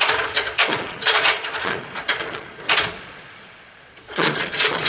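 24-foot Werner fiberglass extension ladder being extended, its fly section sliding up while the rung locks clack over the rungs. There is a dense run of clatter through the first three seconds and another burst near the end.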